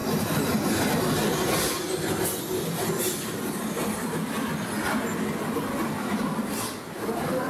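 Machinery of a wood veneer processing line running steadily, conveying thin veneer sheets over rollers: a dense mechanical clatter with a few sharper clicks.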